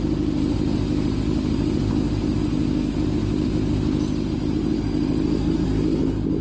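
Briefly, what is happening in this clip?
1929 Peugeot 190S's small four-cylinder engine running steadily.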